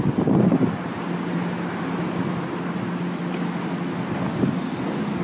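São Paulo Metro train pulling into the platform, its running gear clattering for about a second and a half as it comes to a stop. It then stands with a steady hum from its onboard equipment.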